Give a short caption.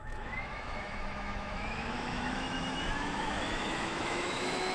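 Electric ducted fans of a giant RC Airbus A380 model.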